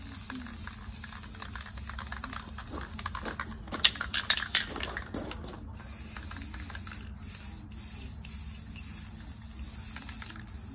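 Aerosol spray paint can used on a mower hood: a cluster of short hissing bursts about three and a half to five and a half seconds in, over a steady low background hum.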